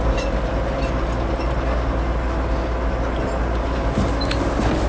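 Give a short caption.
Steady low rumble of a vehicle in motion, heard from inside, with a constant drone and scattered faint clicks and rattles.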